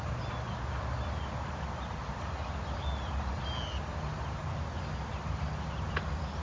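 Outdoor ambience: a steady low rumble with several short, faint bird chirps scattered through it, and two faint ticks near the end.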